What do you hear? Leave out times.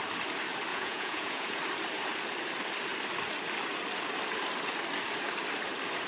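Tiered decorative fountain splashing steadily: low bubbling jets and water spilling over a ledge into the basin below.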